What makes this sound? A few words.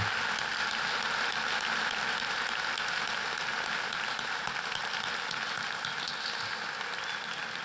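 crowd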